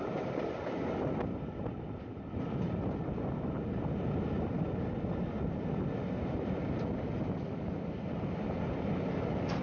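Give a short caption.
Locomotive-hauled passenger coaches running at speed, heard from an open window: a steady rumble of wheels on the rails mixed with wind rush.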